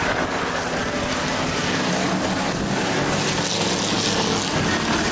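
Several race cars' engines running at speed on a dirt oval, heard together as a steady mix of overlapping engine tones over road noise.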